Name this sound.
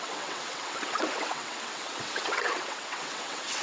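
wading footsteps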